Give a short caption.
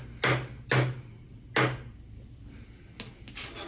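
A kitchen knife chopping boiled eggs on a cutting board.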